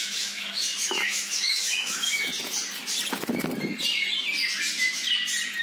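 A flock of budgerigars chattering and chirping continuously, with a brief rush of wing flapping about three and a half seconds in.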